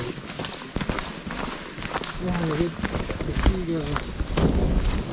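Footsteps on a dirt and leaf-litter forest trail as several people walk, with voices talking indistinctly in the background and a low bump about two-thirds of the way through.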